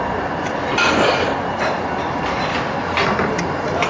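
Eating sounds: noodles and broth being slurped from a bowl about a second in, then a few short clinks of a metal spoon against a stainless steel bowl, over steady background noise.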